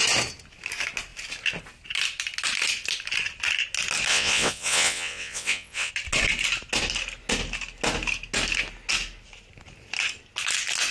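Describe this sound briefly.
Plastic scale-model aircraft being crushed underfoot by wedge-heeled espadrille sandals: dense, irregular runs of sharp cracking, snapping and crunching of plastic parts and fragments.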